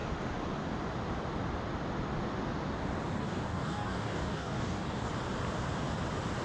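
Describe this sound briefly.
Fast-flowing mountain river rushing steadily, an even wash of water noise with no breaks.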